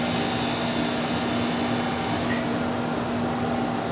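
Steady mechanical hum with a constant low tone over an even background noise, as from ventilation or an appliance running in the room.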